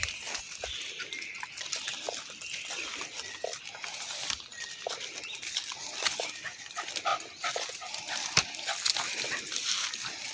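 Footsteps crackling and rustling through leafy woodland undergrowth, with sounds from a dog close by.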